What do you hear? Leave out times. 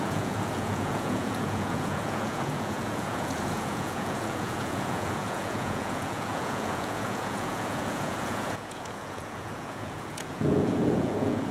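Thunderstorm.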